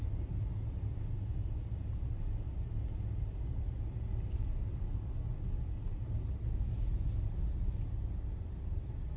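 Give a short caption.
Car driving at low speed, heard from inside the cabin: a steady low rumble of engine and tyre noise with no big changes in pace.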